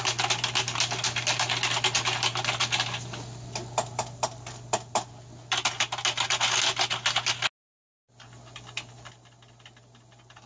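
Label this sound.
keyboard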